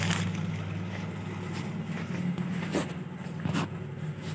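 Steady low hum of shop background noise, with a few brief knocks and footsteps as someone walks along the aisle.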